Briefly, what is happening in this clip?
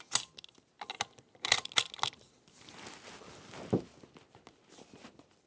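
Clicks, rattles and rustling of a De Lisle carbine, a suppressed .45 ACP rifle on an SMLE action, being handled and readied.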